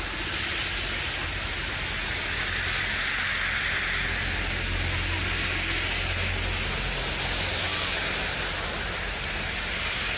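City street traffic: a steady low rumble of engines with the hiss of tyres on a wet, snowy road, swelling as vehicles pass through the middle and easing off toward the end.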